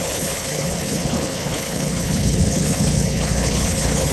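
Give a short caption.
Gas pressure washer running steadily, its small engine heard under the hiss of the high-pressure spray blasting flaking paint off a cinder-block wall.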